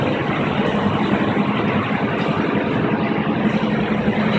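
Steady mechanical hum over an even rushing noise, unchanging throughout.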